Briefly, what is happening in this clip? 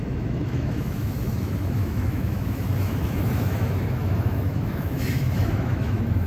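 Double-stack intermodal container train rolling past: a steady rumble of steel wheels on rail, with several brief, higher-pitched bursts of wheel noise.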